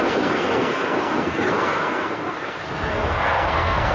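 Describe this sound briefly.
Boeing 737-700 jet airliner touching down and rolling out, its two CFM56 turbofan engines making a steady rushing noise.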